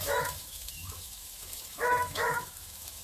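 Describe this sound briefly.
A dog barking.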